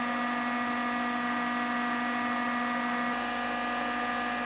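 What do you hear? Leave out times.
Belt grinder running with the wooden sword handle pressed to the abrasive belt.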